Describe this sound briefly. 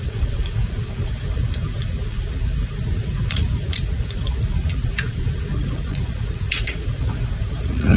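Small, sharp, irregular clicks of a tool prying at the glued clear plastic cover of an Abbott FreeStyle Libre glucose sensor, the cover not yet giving way.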